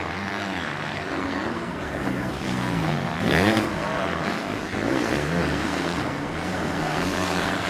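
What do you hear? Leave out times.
Several MX2-class 250cc four-stroke motocross bikes racing, their engines revving up and falling away over and over as they work through the gears.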